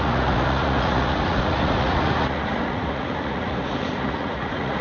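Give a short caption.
Diesel engines of heavy Tatra military trucks running as the trucks drive past one after another, a loud, steady rumble.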